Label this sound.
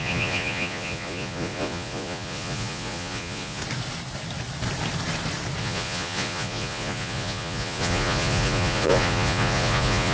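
frying food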